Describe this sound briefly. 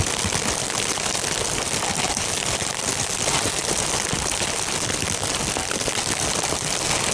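Continuous rustling and crunching as a person crawls over snow and spruce boughs into a lean-to shelter.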